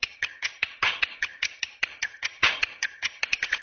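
A quick, even run of sharp snapping clicks, about five a second, a few of them fuller with a short ring.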